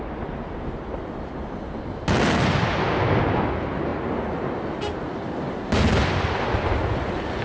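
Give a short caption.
Daytime fireworks display.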